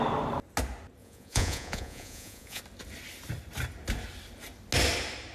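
Scattered knocks and thumps of hands and food-prep items on a shop counter while a çiğ köfte wrap is being made, the loudest about one and a half seconds in and another near the end.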